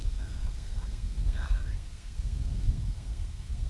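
Wind buffeting an outdoor action-camera microphone: an uneven low rumble that runs throughout, with faint voices in the background.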